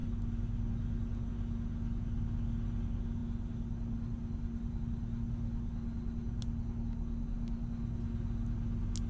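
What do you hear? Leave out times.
A steady low hum, with a few faint metallic clicks now and then as a lock pick works the wafers of a brass wafer-lock mortise cylinder held under tension.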